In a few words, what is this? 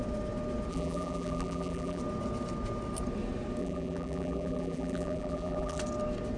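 wrench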